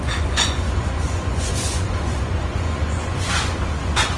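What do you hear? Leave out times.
Steady low hum of bakery kitchen equipment.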